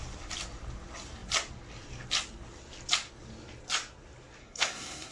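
Fettuccine being tossed in a frying pan with hot oil and breadcrumbs. Each flip gives a short swish, six in all, a little under a second apart.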